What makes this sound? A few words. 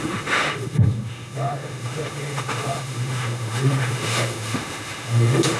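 card handling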